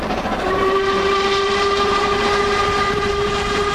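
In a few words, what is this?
steam locomotive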